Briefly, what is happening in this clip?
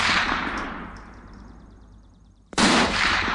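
Three single rifle shots.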